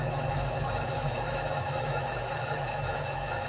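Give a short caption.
Hardinge HC chucker lathe.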